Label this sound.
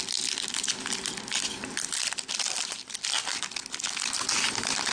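foil wrapper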